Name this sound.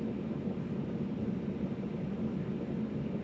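spoon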